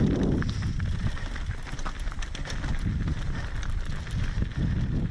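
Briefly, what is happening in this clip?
Mountain bike descending rocky singletrack: tyres rolling over loose rock and dirt, with the bike rattling and clattering over the stones. A steady low rumble of wind on the microphone runs under it.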